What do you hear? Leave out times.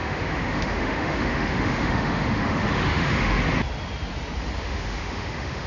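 Road traffic rumble that swells as if a vehicle is passing.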